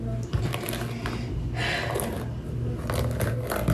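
A few short rustles of a wig's hair being handled, over a low steady hum.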